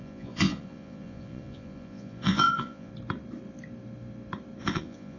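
Eating utensils clinking against a dish: a sharp clink about half a second in, a louder double clink near the middle that rings briefly, then a few lighter taps.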